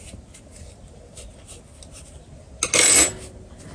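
A metal crochet hook set down on a wooden table: one short metallic clatter about three seconds in, after faint rustling of yarn and wire being handled.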